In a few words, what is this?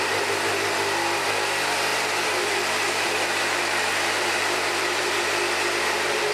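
motorcycle engine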